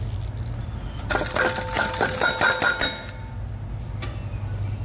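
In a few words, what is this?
metal utensils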